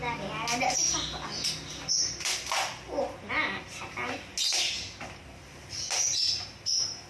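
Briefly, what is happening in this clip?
Plastic bowls and containers knocking and clattering as they are handled on a counter, in irregular sharp clicks, with a child's short wordless vocal sounds between them.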